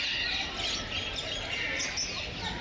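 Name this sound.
birds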